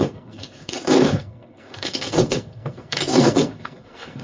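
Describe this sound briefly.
Rustling and scraping as a soft nylon rifle bag and rifle are handled, in four short bursts.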